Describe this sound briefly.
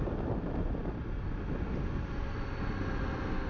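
Honda XRE300 single-cylinder engine running under way, heard from on board over wind and road noise. Its note falls slowly as the motorcycle slows.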